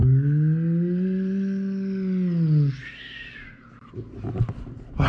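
A man's long, drawn-out "ohhh", held for about four seconds, its pitch rising and then falling. After it come a few soft knocks and a brief rush of noise near the end.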